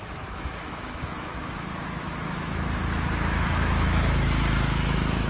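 A car passing close by, its tyre and engine noise swelling to a peak about four and a half seconds in and then fading, over low wind rumble on a moving phone microphone.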